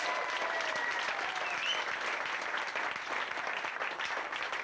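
Audience applauding steadily, with a few whistles and cheers over the clapping in the first two seconds.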